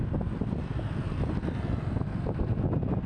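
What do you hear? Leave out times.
Wind buffeting the microphone in a steady low rumble.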